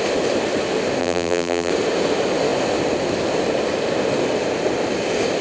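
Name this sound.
river rapids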